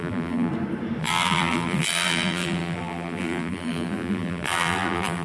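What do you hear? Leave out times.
Steel spoons clinking against stainless-steel thali bowls and plate.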